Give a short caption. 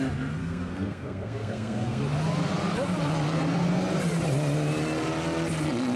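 Rally car engine revving hard and changing gear repeatedly.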